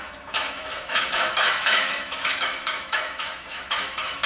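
Metal clicking and scraping of a brass GasStop POL propane shut-off valve being turned by hand into a propane tank's service valve, a quick irregular run of small clicks.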